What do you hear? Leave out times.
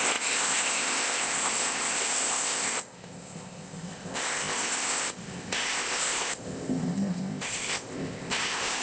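Pressurised jet hissing into a Yamaha Vega Force motorcycle carburetor to clean out its passages.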